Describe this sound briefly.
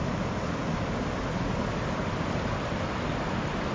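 Steady rush of river water flowing over shallow rapids.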